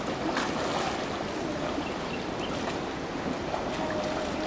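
Steady rush of river water, with light splashing from people kicking and paddling on inflatable rings.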